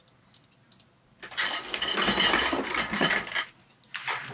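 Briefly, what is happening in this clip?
Push-button routing switches on an SSL 9000 J mixing console clicking as channels are reassigned: scattered single clicks.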